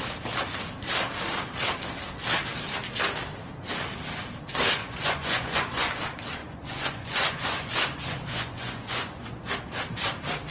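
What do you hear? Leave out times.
Sheepskin UGG boots stomping quickly on loose magazine pages over concrete: the paper crinkles and crackles with each step, in a fast, steady run.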